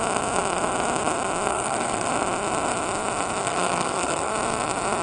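MIG welding arc from a Titanium 140 welder running on straight CO2 shielding gas: a steady crackling hiss that holds unbroken as the bead is laid, with sparks of spatter flying.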